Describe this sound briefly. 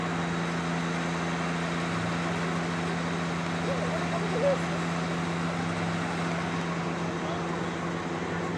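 Steady low hum of idling engines, with two low tones held under it.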